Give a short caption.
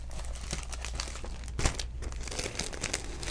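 Paper sticker sheets rustling and crinkling as they are handled and leafed through by hand, with irregular crackles throughout.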